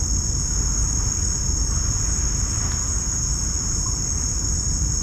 Caqalai Island, Lomaiviti, Fidschi - Caqalai Island in the evening
Soundscape of the late evening on Caqalai Island (pronounced Thangalai). Off season. About 10 people on the island and them either already asleep or being quiet. Sound of waves from nearby beach. Click and Crack sounds from twigs and branches. Various Insects. The squeaky and croaky calls from the canopy are from Pacific Reef Herons (Egretta sacra) at their night time or high-tide roost. Dummy head microphone placed in an area covered with trees and lush undergrowth. Mic facing south west. Recorded with a Sound Devices 702 field recorder and a modified Crown - SASS setup incorporating two Sennheiser mkh 20 microphones.
June 2012